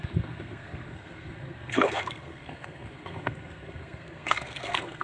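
A large hooked fish splashing at the surface beside a wooden boat: two sharp splashes about two and a half seconds apart, over low water lapping.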